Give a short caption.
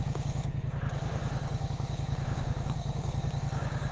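An engine idling steadily, its low, even pulse unbroken.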